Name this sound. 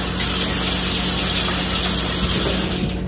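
water tap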